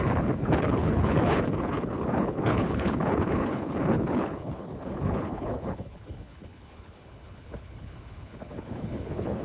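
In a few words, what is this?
wind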